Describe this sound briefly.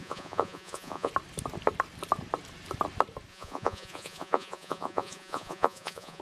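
Hand-turned granite stone grinder (attukal): the stone pestle rolls round the granite mortar, crushing shallots, tomato and green chilli.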